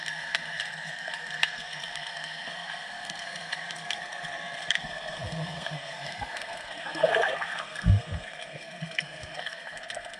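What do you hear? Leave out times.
Underwater sound of the sea picked up by a submerged camera: a steady hiss flecked with faint crackling clicks.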